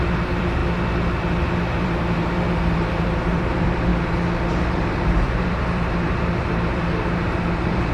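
Excavator's diesel engine running steadily, a constant hum with a low, even drone.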